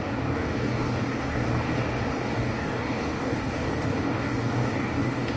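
Steady low mechanical hum with a constant hiss over it, like a running fan or similar appliance.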